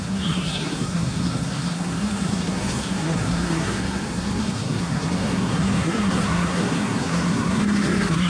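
Low rumble of a vehicle engine or road traffic, building gradually and loudest near the end, with a bird chirping briefly twice.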